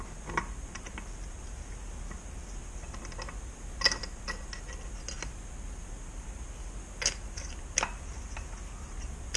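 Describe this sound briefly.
Light metallic clicks and clinks, scattered and irregular, as the gears and shafts of a Honda NSR 125 R gearbox are handled in the crankcase half.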